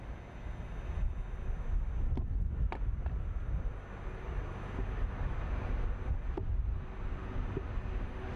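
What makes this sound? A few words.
freight train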